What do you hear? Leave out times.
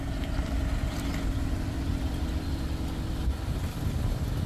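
Wind rumbling on the microphone over the steady hum of an idling car.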